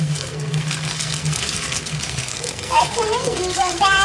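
Plastic marshmallow bag crinkling as it is handled and shaken out over a stainless steel pot, with soft voices about three seconds in.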